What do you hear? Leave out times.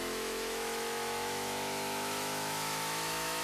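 A 416-cubic-inch LS V8 making a wide-open-throttle pull on an engine dyno, its pitch climbing steadily as it revs from about 4,500 to 7,300 rpm.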